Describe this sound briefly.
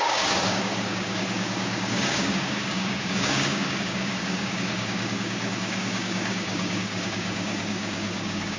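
1962 Ford F-100's inline-six engine idling steadily.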